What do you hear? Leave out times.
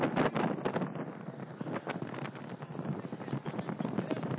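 Wind buffeting the phone's microphone on a speeding motorboat, in rough, crackling gusts, over the rush of the boat's engine and water.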